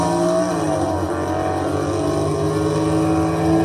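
Car engine running steadily, heard from inside the cabin, its pitch rising and falling slightly.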